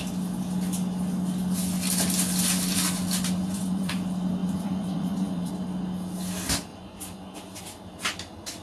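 A steady electrical hum that cuts off with a sharp click about seven seconds in, followed by a few light clicks and knocks.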